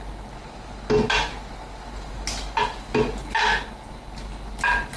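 A flat dish knocking and scraping against the rim of a metal cooking pot as chopped artichokes are tipped and tapped off it into the stew. There are several sharp knocks, each with a brief ring, at irregular intervals.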